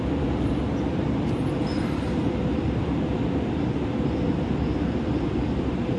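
Odakyu Romancecar MSE electric train moving slowly alongside the station platform: a steady low rumble with a faint steady hum.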